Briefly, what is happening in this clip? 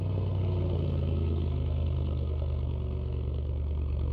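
2003 Chevrolet Silverado engine catching on a cold start and running through a muffler-deleted 3-inch exhaust, with the muffler swapped for straight pipe.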